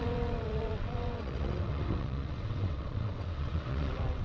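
Wind buffeting the microphone of a moving motorcycle, with the bike running underneath. A held, steady pitched tone sounds over it for the first second and a half and then stops, and fainter pitched tones come back near the end.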